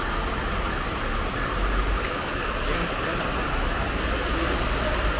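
Road traffic noise: heavy vehicle engines rumbling steadily over a constant roadway hiss, with the low rumble swelling about one and a half seconds in.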